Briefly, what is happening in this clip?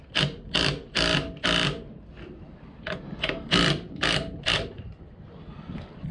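Cordless power driver running in about a dozen short bursts, driving the bolts on the gear housing of a new marine raw water pump.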